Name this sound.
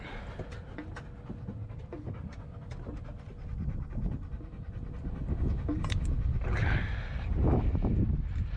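dog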